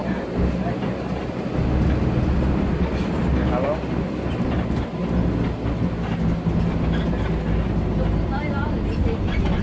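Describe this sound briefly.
Steady low rumble of engine and road noise heard inside the cabin of a moving coach bus. A few brief wavering higher-pitched sounds rise above it.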